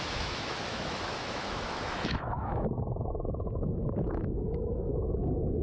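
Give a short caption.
Small waterfall pouring over rock, a steady loud rush of water.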